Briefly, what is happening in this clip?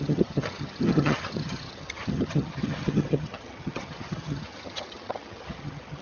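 Snow being brushed and pushed off a car by gloved hands, with footsteps in snow.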